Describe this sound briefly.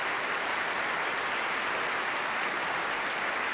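Audience applauding in a large concert hall.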